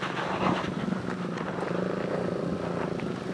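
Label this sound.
dirt bike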